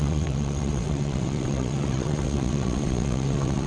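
Helicopter in flight, heard from aboard: a steady drone of engine and rotor with a strong low hum.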